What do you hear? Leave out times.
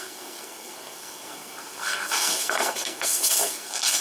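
Pages of a large hardcover book being turned one after another, paper rustling and swishing in short bursts several times, with hands brushing over the pages in between.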